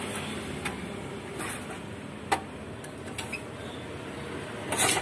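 Manual plastic-cup sealing machine at work: the cup tray slides in and the handle is pulled down to heat-seal film over the cup, giving a few sharp clicks and clacks and a short louder rasp near the end.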